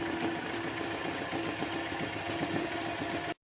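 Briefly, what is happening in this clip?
Sewing machine running steadily at speed, its needle stitching free-motion satin-stitch embroidery as the fabric is guided by hand.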